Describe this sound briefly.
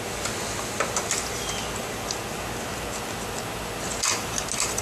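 Scattered light clicks and taps of small metal parts being handled as the choke and throttle linkage wires are worked into the lawnmower carburetor's levers.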